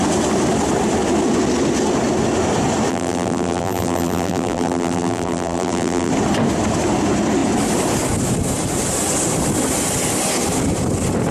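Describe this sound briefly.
Narrow-gauge steam train with NG/G16 Garratt locomotives hauling passenger coaches, heard running at speed: steady wheel and running noise over the track.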